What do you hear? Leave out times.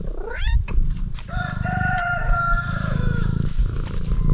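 A domestic cat purring right at the microphone.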